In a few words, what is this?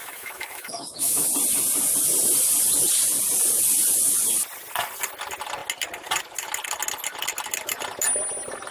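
drill press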